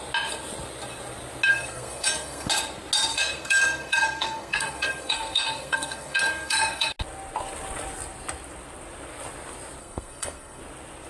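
A steel spoon clinking as spices are tapped and scraped off a plate into an aluminium pressure cooker: a rapid run of sharp, ringing clinks for about seven seconds, then a few scattered knocks near the end.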